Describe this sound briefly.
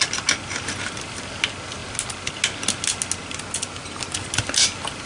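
Scattered small clicks and taps of a laptop memory module being handled and seated into a Mac mini's RAM slot.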